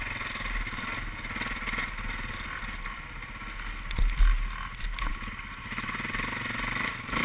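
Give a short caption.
Dirt bike engine running and rising and falling with the throttle as it is ridden over a rough, rutted trail.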